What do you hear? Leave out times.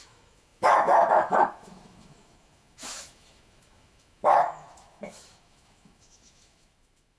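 Shih Tzu barking at other dogs.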